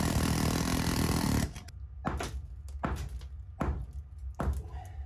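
A power tool running against the concrete floor in one steady burst of about a second and a half, then stopping. After it come scattered light knocks and scrapes of broken concrete rubble.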